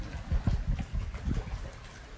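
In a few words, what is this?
wind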